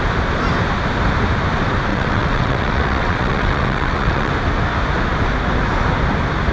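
Snoqualmie Falls, a tall waterfall, plunging into its pool: a steady, even rush of falling water.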